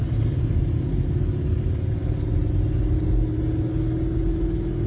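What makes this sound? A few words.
car interior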